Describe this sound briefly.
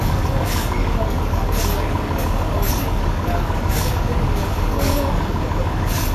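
Toyota forklift engine running steadily.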